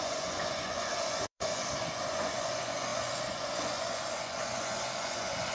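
Miniature narrow-gauge steam locomotive running slowly onto a turntable, a steady hiss with a low hum underneath. The sound cuts out for a split second about one and a half seconds in.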